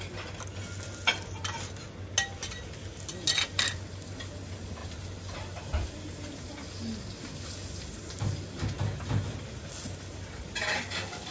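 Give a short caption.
Potato wedges sizzling on a steel teppanyaki griddle.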